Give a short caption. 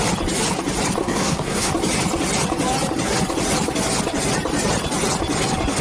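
Debao 138S high-speed paper cup machine running in production, its rotary forming stations cycling in a fast, even clatter over a steady hum.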